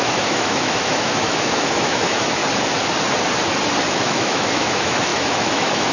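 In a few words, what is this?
waterfall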